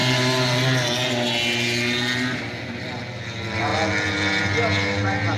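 Racing motorcycle engines running at high revs out on the circuit, a steady note that fades about halfway through and picks up again, under a distant public-address commentator's voice.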